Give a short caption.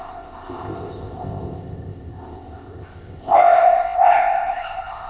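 A dog barking: seven short barks at uneven intervals, some in quick pairs, each ringing out briefly in a large hall.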